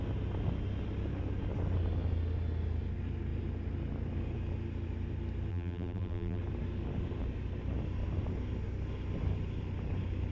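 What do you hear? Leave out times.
Off-road vehicle's engine running steadily while driving along a rough dirt track.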